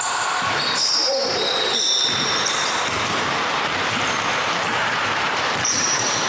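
Pickup basketball on a hardwood gym court: a basketball bouncing and sneakers squeaking, with short high-pitched squeaks a second or so in and again near the end. A steady rushing noise runs under it, thickest in the middle.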